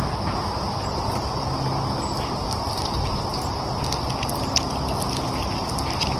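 An eastern chipmunk picking through and cracking black oil sunflower seeds on a wooden deck: faint, irregular small clicks and rustles that start about two and a half seconds in, over a steady high insect drone.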